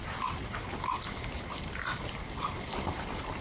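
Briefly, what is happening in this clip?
A wolf-dog puppy chewing raw chicken pieces with bone and cartilage: faint, irregular crunches and clicks as it bites down.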